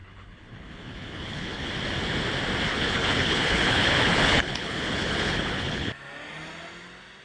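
Wind and road noise on a camera mounted on a moving Mazda sedan, growing louder as the car gathers speed, then cutting off suddenly about two-thirds of the way through. After that, fainter noise of the car approaching along the road, with a low engine note rising.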